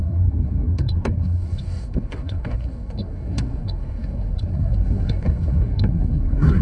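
Low, steady rumble of a car's engine and road noise heard from inside the cabin while driving, with a few scattered light clicks.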